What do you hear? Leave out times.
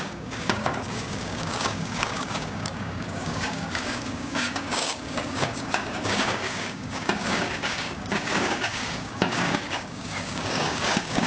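Long knife crunching through deep-fried, crumb-coated toast sandwiches on a steel counter: a run of crisp crackling cuts, one after another, over a steady low hum.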